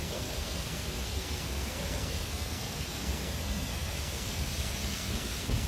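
Steady hiss of rain, with a low rumble underneath.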